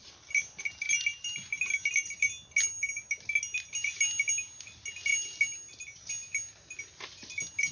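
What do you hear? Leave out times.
Small metal bell on a goat's collar clanking irregularly as the goat moves and browses.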